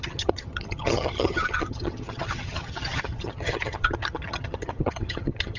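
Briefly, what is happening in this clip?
Close-miked eating sounds: chewing and wet mouth smacking as soft, saucy stuffed food is bitten and torn apart, with dense, irregular little clicks throughout. A steady low hum lies underneath.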